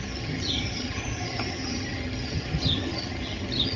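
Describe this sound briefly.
Small birds chirping and calling repeatedly, faint.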